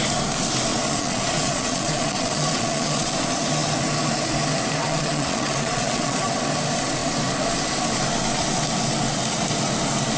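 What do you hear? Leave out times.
Tri-tip roast searing on a grate directly over hot charcoal in a Weber kettle grill, sizzling with a steady hiss. A steady low hum runs underneath.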